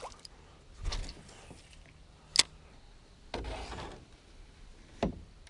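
Fishing gear being handled in a canoe: scattered knocks and rubbing against the hull, with one sharp knock about two and a half seconds in, a rustle a second later, and another knock near the end.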